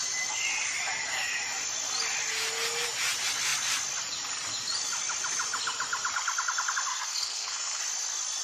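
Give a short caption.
Outdoor nature ambience.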